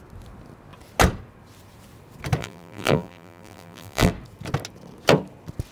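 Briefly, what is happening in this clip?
Rear door of a 2009 Mercury Grand Marquis worked over and over, opened and shut.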